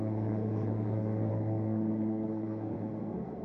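Aircraft engine and propeller drone heard from inside the cabin: a steady, even-pitched hum that fades a little near the end.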